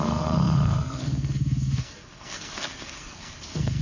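Lions growling low and rough while attacking a Cape buffalo. The growling stops about halfway through and starts again just before the end.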